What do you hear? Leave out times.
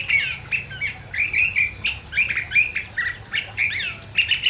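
Curve-billed thrasher singing.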